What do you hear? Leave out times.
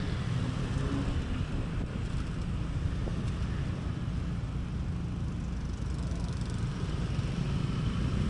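Motorcycle riding in city traffic, heard from a helmet-mounted camera.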